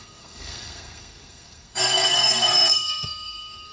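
Old black rotary-dial telephone's bell ringing once for about a second, about two seconds in, then dying away.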